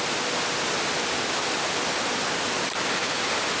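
Steady background hiss with a faint low hum, and one brief click about three seconds in.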